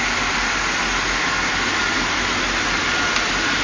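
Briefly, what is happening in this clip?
Steady din of running machinery at a welding site.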